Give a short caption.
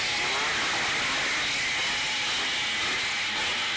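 Car engines revving hard and constantly rising and falling in pitch as the cars spin in circles for the crowd.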